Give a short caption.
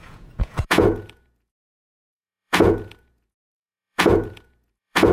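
Knife chopping through modelling clay onto a plastic cutting board.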